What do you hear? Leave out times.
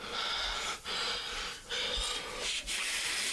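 Uneven human breathing.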